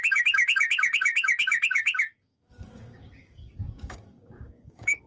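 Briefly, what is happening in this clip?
Yellow-vented bulbul (trucukan) singing.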